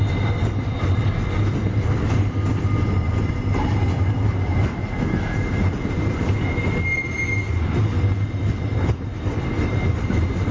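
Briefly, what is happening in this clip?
Loaded container wagons of a long freight train rolling past on the rails, a steady low rumble of wheels on track. Thin, high wheel squeals come and go over it.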